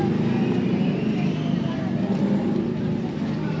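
An engine running steadily close by, with market voices in the background.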